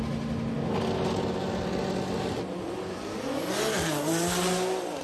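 Two drag-racing cars, a Nissan GT-R and another car, held at high revs on the start line. About three seconds in they launch, and the engine notes rise in pitch with a brief dip at a gear change. The sound fades near the end as the cars pull away down the track.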